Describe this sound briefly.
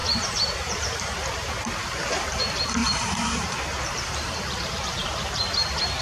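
Fast-flowing river water rushing over shallow riffles, a steady wash.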